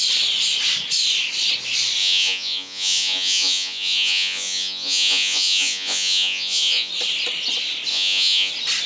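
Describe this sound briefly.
A flock of common starlings, many of them newly fledged brown juveniles, calling without a break in a dense chorus of rapid chirps, the constant clamour of a fledging brood.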